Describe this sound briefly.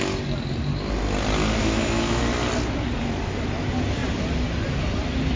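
Town street traffic with vehicle engines running.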